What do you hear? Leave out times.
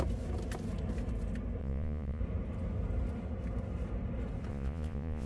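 A steady low rumble under small clicks and rattles as a boxed toy RC car is handled and turned over.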